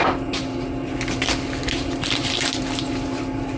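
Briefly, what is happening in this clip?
A handful of brief rustles and crinkles of paper backing and acrylic offcuts being handled, over a faint steady hum.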